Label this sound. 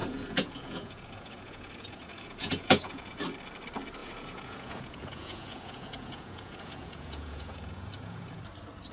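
drill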